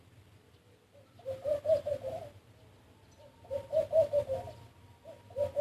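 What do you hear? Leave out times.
A dove cooing.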